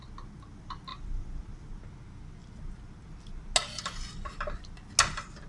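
Metal ladle scraping and clinking against a stainless steel pot while scooping chunks of stew: a few light ticks first, a scraping clatter about three and a half seconds in, then one sharp clink.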